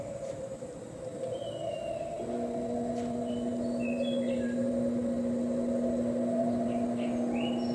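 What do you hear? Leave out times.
Recorded nature ambience from a museum diorama's playback: scattered bird chirps over a steady, wavering drone.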